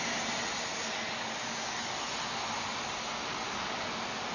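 Articulated city bus driving past close by: a steady rushing noise of the bus's engine and running gear.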